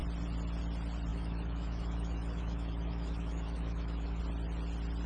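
Steady low hum with an even hiss, the background noise of an old film soundtrack between lines of narration; no clicks or mechanical sounds stand out.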